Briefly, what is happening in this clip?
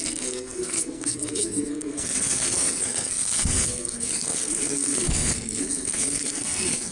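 Plastic shovel scooping sawdust into a woven polypropylene sack.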